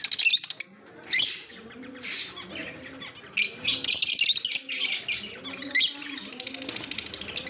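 A group of lovebirds chattering in shrill, high chirps and squawks that come in bursts, loudest at the start and again around three and a half to four and a half seconds in.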